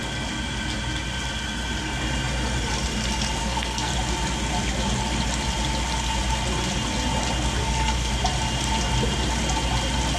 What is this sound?
Sound effects > Other mechanisms, engines, machines
The sound is recorded on a street, and water is running from a tap